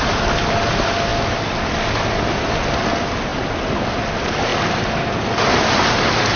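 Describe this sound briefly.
Motorboat running on the water, its engine under a steady rush of water and wind on the microphone.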